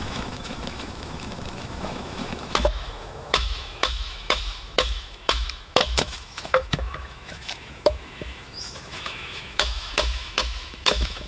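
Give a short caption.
Kindling being split on a wooden log with a blade.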